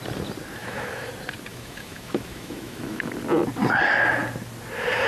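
A person breathing close to the microphone: two breaths about three and a half and four and a half seconds in, the second one longer, with a few faint ticks before them.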